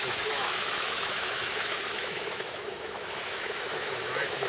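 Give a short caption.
Small mountain stream running steadily down over rocks.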